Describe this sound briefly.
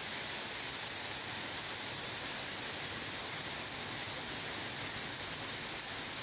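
A large cave colony of bats, their massed high calls merging into a loud, steady, high-pitched hiss.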